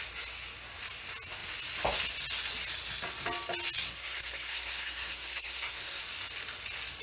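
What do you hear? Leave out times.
Eggs sizzling in a frying pan on an electric stove.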